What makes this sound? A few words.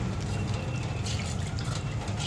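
dripping water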